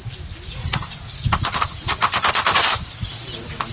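Hammer tapping on split-bamboo slats, driving small nails. A few single taps, then about a second and a half in a fast run of sharp taps that lasts a little over a second.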